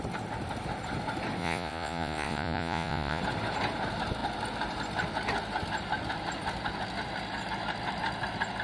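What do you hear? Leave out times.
Heavy-machinery diesel engines running under load as a Caterpillar E120B hydraulic excavator digs and a small crawler bulldozer pushes soil, with clanks and knocks from the tracks, bucket and rock.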